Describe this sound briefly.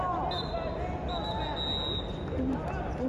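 Wrestling arena ambience: many overlapping voices and shouts from spectators and coaches.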